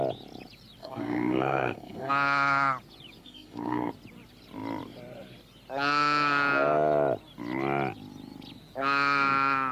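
A series of about ten drawn-out animal calls, each from half a second to a second long, some bending up or down in pitch.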